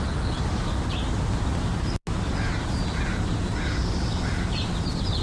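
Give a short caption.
Wild birds chirping and calling outdoors.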